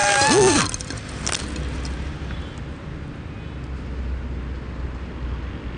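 FPV quadcopter crashing into a tree: a loud burst of crashing noise and motor whine, the whine's pitch swooping down and cutting out about half a second in, followed by a single click. After that only a faint, steady low rumble remains.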